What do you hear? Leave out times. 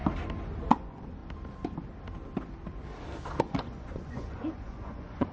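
Tennis balls struck by rackets.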